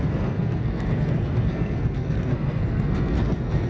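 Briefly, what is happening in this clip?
Stadium pyrotechnics firing: a loud, dense rushing roar of spark fountains and bursts that stays at a steady level throughout.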